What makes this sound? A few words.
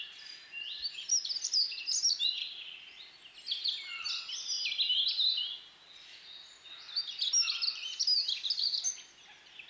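songbird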